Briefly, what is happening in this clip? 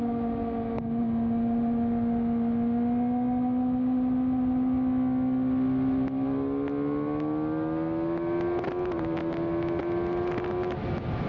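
Suzuki GSX-R sportbike's inline-four engine heard from the bike at speed on track, its pitch rising and falling as the rider works through the gears.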